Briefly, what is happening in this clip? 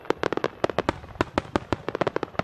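Fireworks starmine barrage.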